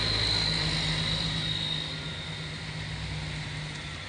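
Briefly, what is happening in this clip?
1999 Pierce Dash fire engine's Detroit Diesel Series 60 running as the truck pulls out and drives off.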